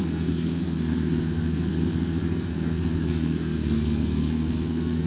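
Yanmar combine harvester running steadily while cutting rice: a constant, loud engine hum with the threshing machinery turning.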